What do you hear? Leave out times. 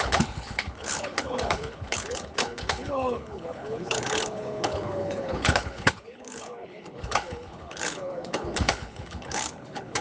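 Irregular clattering and knocking of fire hoses and metal hose couplings being handled and set down, as a firefighting team lays out its equipment around a portable fire pump that is not yet running.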